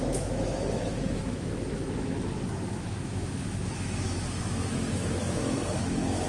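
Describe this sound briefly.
A steady low engine hum, like a motor vehicle running nearby.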